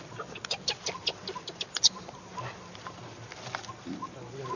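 Dry fallen leaves crackling in a quick run of sharp clicks over the first two seconds or so, as a macaque mother gathers her newborn up off the leaf litter, over a steady high hiss.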